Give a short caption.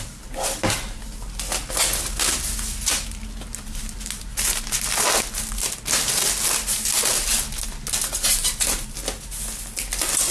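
Plastic shrink-wrap film crinkling and crackling in irregular bursts as it is peeled and pulled off a gatefold vinyl record sleeve.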